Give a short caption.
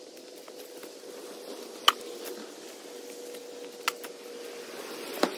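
Square-bladed metal shovel working dirt and stones, giving a handful of sharp scrapes and clinks as the blade strikes, over a faint steady hum.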